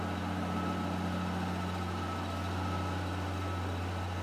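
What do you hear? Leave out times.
John Deere tractor's diesel engine running at a steady speed as it drives a feed mixer wagon along the feed alley.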